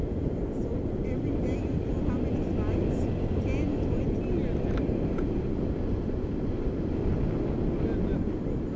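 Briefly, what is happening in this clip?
Wind buffeting the microphone of a camera in flight on a tandem paraglider: a steady low rumble.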